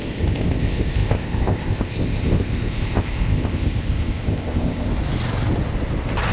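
Wind buffeting the microphone of a mountain bike's ride camera, over rolling tyre noise on rough concrete with small knocks and rattles from the bike. About five and a half seconds in, a louder hiss joins.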